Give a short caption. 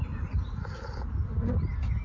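Small birds chirping.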